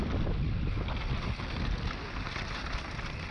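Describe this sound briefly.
Wind buffeting the microphone of a camera on a mountain-bike rider descending a dirt trail. A rushing rumble swells and fades with speed, with scattered knocks and rattles from the bike over the bumps.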